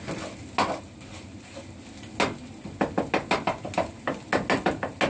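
Wooden spatula stirring and scraping scrambled eggs in a frying pan, over a faint sizzle of frying. A few single knocks come first, then quick repeated taps and scrapes, about four or five a second, from about three seconds in.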